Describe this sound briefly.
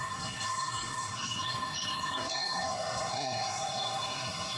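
Wind chimes ringing: several long, sustained notes that overlap.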